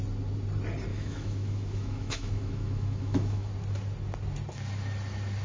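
Steady low mechanical hum of bakery equipment, with a few light knocks and taps.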